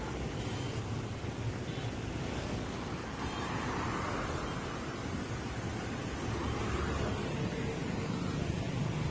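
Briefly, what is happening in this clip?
Road traffic: a steady rumble of cars and motorcycles, swelling and fading as single vehicles pass.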